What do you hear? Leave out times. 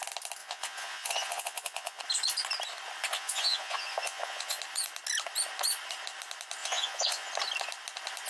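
Kitchen knife chopping vegetables on a wooden cutting board: quick runs of sharp taps with short pauses between them.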